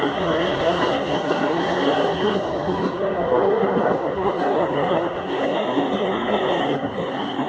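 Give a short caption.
A CSR electric multiple unit passing close along a platform.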